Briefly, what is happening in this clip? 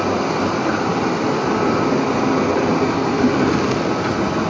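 360 S7 robot vacuum cleaner running steadily as it drives itself back to its charging dock.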